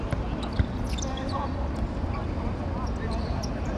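A football kicked on a hard-surface pitch: a few dull thuds, the strongest about a second in, over a steady low rumble. Players shout briefly in between.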